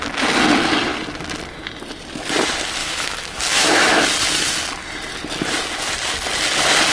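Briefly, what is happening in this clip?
Wet sponges squeezed by hand in a basin of soapy laundry-detergent water.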